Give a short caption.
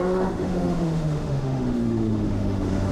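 Honda CBR600RR's 600 cc inline-four, heard through a Yoshimura exhaust while being ridden.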